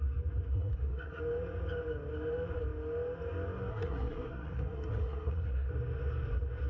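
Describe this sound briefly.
Renault Clio Sport 2.0 182's four-cylinder engine at racing pace, heard loud from inside the cabin, its revs climbing and dropping again and again through gear changes and braking, with a few sharp clicks along the way.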